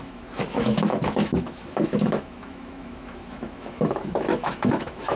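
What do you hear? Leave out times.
A cat scrabbling and pouncing inside a cardboard box.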